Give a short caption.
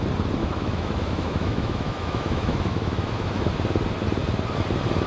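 A vehicle driving on a rough mountain road, with steady road and wind noise on the microphone.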